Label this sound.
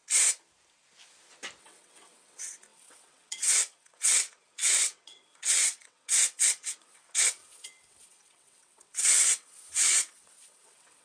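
spray can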